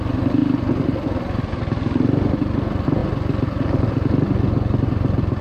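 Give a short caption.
Mini bike's single-cylinder Predator 212cc Hemi engine running under load on a dirt trail ride, its note rising and falling with the throttle, with scattered clatter from the bike over rough ground.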